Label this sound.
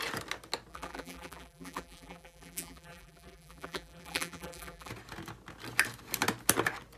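toy packaging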